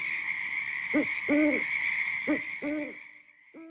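Owl hooting: a series of low hoots, mostly in short-then-long pairs, with a faint steady high tone beneath.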